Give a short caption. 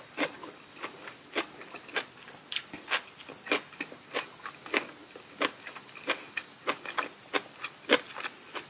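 Close-miked chewing of a mouthful of raw leafy greens.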